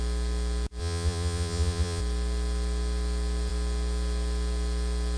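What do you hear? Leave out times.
Steady electrical mains hum, a low buzz with a ladder of higher overtones.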